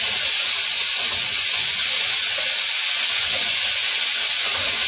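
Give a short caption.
Diced onions and green pepper sizzling steadily in a cast iron skillet, with a wooden spoon stirring through them and giving a few light scrapes.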